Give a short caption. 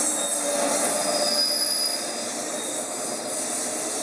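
NJ Transit multilevel commuter train running past on the rails.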